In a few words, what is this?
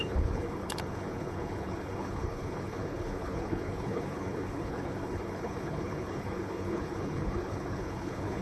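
multimeter buzzer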